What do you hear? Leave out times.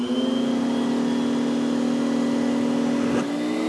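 Vacmaster 5-peak-HP two-stage wet/dry shop vac motor switched on, winding up quickly to a steady whine.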